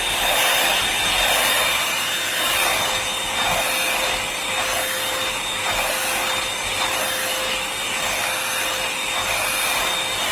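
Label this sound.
vacuum cleaner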